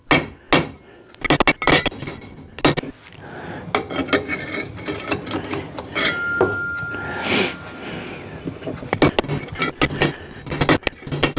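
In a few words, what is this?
hammer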